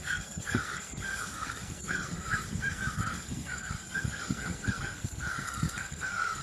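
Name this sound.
crow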